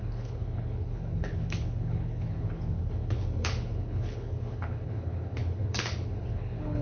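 About half a dozen short, sharp knocks or snaps at irregular intervals, the loudest about three and a half and five and a half seconds in, over a steady low hum.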